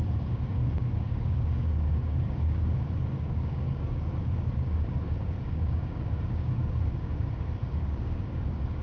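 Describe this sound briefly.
Car driving at a steady speed, heard from inside the cabin: a continuous low rumble of engine and tyre noise.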